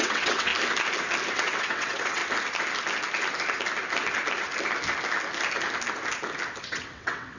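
Audience applauding, many hands clapping at once, fading out near the end.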